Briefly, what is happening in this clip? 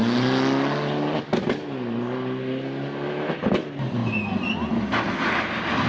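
Rally cars at full throttle, one after another: high-revving engines climbing and dropping in pitch through gear changes.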